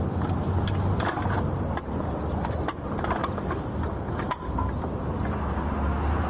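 Plastic bags rustling and a wire shopping cart rattling with scattered clicks while things are rummaged through, mostly between about a half and four and a half seconds in, over a steady low rumble of city traffic.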